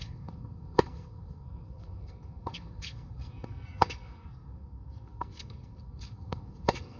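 Tennis ball struck by rackets in a baseline rally: three sharp pops about three seconds apart, the last the loudest, with fainter knocks between them.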